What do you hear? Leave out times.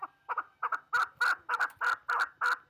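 Male chukar partridge calling.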